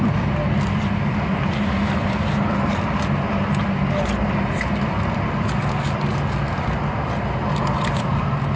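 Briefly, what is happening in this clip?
A person biting into and chewing a banh mi sandwich close to the microphone, with small crackles of the paper wrapper, over a steady low hum.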